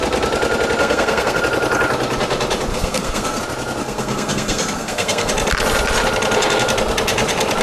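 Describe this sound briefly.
Brother SE1900 embroidery machine sewing the placement stitch onto bare stabilizer in the hoop: a fast, steady needle clatter with a running motor tone.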